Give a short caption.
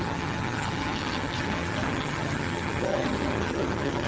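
Race-convoy cars following a cycling bunch pass along the road, engines and tyres on tarmac.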